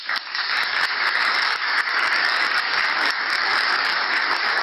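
Audience applauding: a few separate claps, then dense, steady clapping from many hands.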